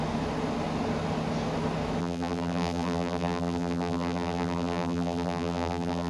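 Steady low hum and hiss of room background noise, with a faint brief scratch about two and a half seconds in.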